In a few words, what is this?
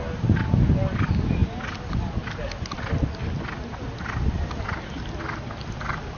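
horse hooves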